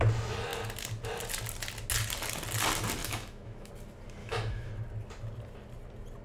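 Foil trading-card pack wrapper crinkling and tearing as a Panini Contenders basketball pack is opened and the cards are pulled out, loudest after about two seconds. It stops after about three and a half seconds, leaving faint handling of the cards and one short rustle.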